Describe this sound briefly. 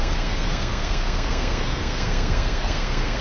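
Steady hiss of a trail camera's microphone, with a string of short high chirps from a small bird calling through it.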